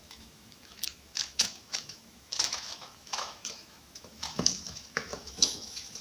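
Irregular soft clicks, scratches and rustles close to the microphone as a pet squirrel moves about on a blanket and the camera is handled, with a few sharper clicks about two and a half, four and a half and five and a half seconds in.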